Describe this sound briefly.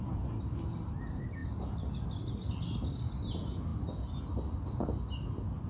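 Several songbirds singing at once in woodland, a dense chorus of overlapping trills and quick repeated chirping phrases.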